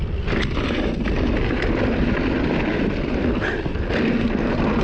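Mountain bike ridden fast down a dirt jump line: a steady rush of wind and tyre noise, with a sharp knock from the bike about half a second in.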